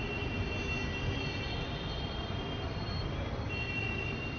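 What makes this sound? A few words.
jet engine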